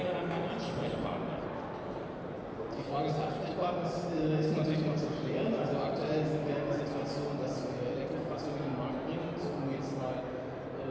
Colosseum-Theater, Essen, Deutschland - Tagungsgeräusche / meeting noises
Die große Vorhalle ist gefüllt mit Ausstellern. Ein Moderator spricht über Batterien von Elektroautos. / The large lobby is filled with exhibitors. A presenter talks about batteries for electric cars.